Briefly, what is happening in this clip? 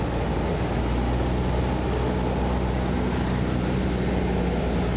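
Light single-engine aircraft's piston engine and propeller droning steadily, heard from inside the cockpit on final approach to the runway.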